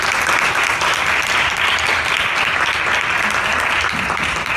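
Audience applauding, with individual claps close by standing out sharply from the general clapping.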